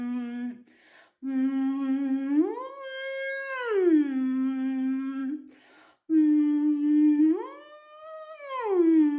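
A man humming with closed lips on a 'mm' in the chewed-M vocal exercise. He sings a low note, slides up to a higher note, holds it and slides back down, twice, with short gaps between the phrases.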